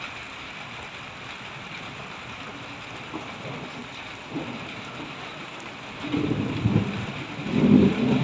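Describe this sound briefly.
Steady rain hiss.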